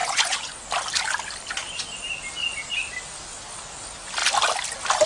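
Water splashing and trickling as a chimpanzee moves in a shallow waterhole, with splashes near the start, about half a second in, and again toward the end. A bird chirps a few times midway.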